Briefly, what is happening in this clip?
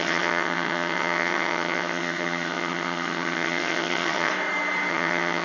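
Simplicity Freedom Sand Machine F3700 upright vacuum, with a 5.5 amp motor, running steadily while its stiff-bristled brush roll is pushed back and forth over carpet.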